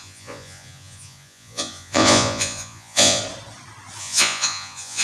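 A spatula scraping through fried rice and knocking against the pan, several separate strokes as egg pieces are mixed in.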